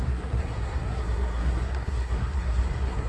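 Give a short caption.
BNSF GE diesel-electric road locomotives rumbling steadily as they pull slowly ahead.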